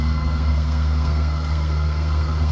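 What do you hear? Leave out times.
Airliner engines running at taxi power, heard inside the cabin as a steady low hum with thin, steady high whines over it and a faint tone that slowly rises in pitch.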